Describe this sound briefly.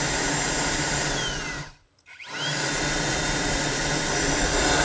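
Leaf blower run in blasts.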